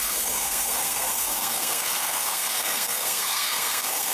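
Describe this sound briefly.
Gravity-feed airbrush spraying black primer onto a plastic model part: a steady hiss of compressed air and atomised paint from the nozzle.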